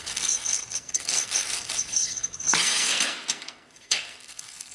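A small plastic bag of new clutch bolts rustling and crinkling in the hands, with the bolts tipped out and clattering onto a steel plate, loudest a little before the middle, followed by a few lighter clinks as they settle.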